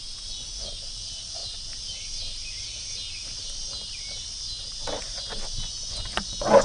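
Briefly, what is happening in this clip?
Steady high insect chorus, with scattered knocks and scrapes from a knife working on a blue catfish's skin as it is cut around the head for skinning.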